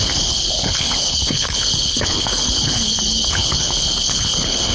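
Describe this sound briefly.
A steady, high-pitched chorus of rainforest insects, with scattered light footsteps and clicks on the forest floor.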